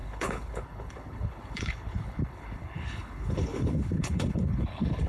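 Wind buffeting the microphone in an uneven low rumble, with two sharp clicks in the first two seconds and heavier rumbling in the second half.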